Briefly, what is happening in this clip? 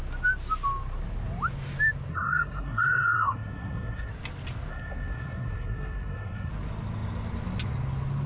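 Cab of a 2008 Kenworth W900L, its Cummins ISX diesel running as the truck creeps through the yard, the engine note shifting a few times.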